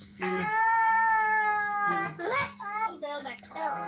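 A baby's voice: one long drawn-out cry lasting about a second and a half and falling slightly in pitch, followed by several shorter rising-and-falling fussy cries.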